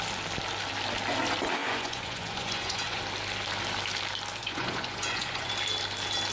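Sabudana (sago) patties deep-frying in hot oil in an iron kadhai: a steady, dense crackling sizzle, with a slotted spoon moving them about in the oil.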